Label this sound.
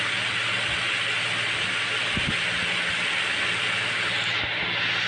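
background noise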